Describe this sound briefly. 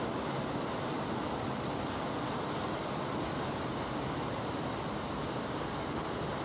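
Rough surf breaking and washing on the beach as a steady rush of noise.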